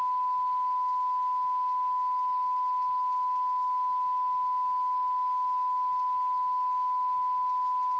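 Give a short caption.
A steady beep-like tone of one unchanging pitch from the VHS tape's audio, played through the TV while the screen shows a blank picture.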